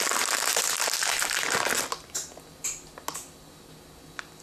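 Plastic bag of shredded mozzarella crinkling as the cheese is grabbed and scattered over the pizza, loudest over the first two seconds, then a few light ticks, with another short rustle at the end.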